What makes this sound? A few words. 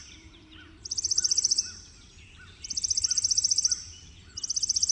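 chipping sparrow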